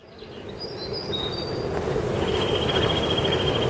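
Small wild birds calling in the background: a few short high whistles in the first second and a half, then a rapid high trill held for about a second and a half, over a faint steady outdoor hum that fades in at the very start.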